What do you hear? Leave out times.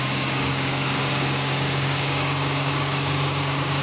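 Subaru Legacy B4 2.5GT's turbocharged 2.5-litre boxer four-cylinder engine revved in neutral.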